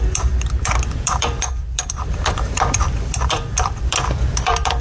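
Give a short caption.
An aerosol can of throttle body and air-intake cleaner sprayed through its straw in about five short hissing bursts. Later comes a long run of sharp, irregular metallic clicks from a socket and ratchet worked in a spark plug well.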